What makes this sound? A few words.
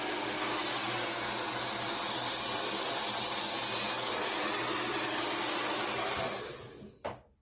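hair dryer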